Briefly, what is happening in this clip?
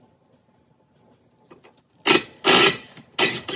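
Handheld power drill driving screws into a wooden framing board in bursts.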